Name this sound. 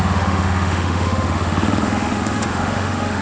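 engine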